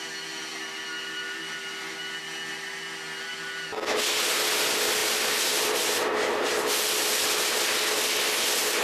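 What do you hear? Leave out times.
Sanding the cast-iron body of a Monarch 10EE lathe. An electric random orbital sander with a vacuum hose attached runs with a steady whine.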